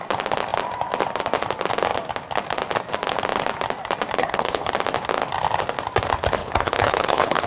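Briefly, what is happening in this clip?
Aerial fireworks display: a rapid, unbroken barrage of shell bursts and crackling stars, bang after bang with hardly a gap between them.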